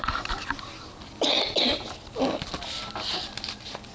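A person coughing: two short coughs about one and a half seconds in, then a fainter one a moment later.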